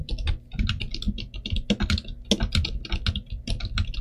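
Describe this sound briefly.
Steady, fast typing on a stock Gamakay TK75 mechanical keyboard with Pegasus Silent Linear switches in a steel plate and dye-sub PBT Cherry-profile keycaps. The silent switches keep the keystrokes dampened, and they run on without pause.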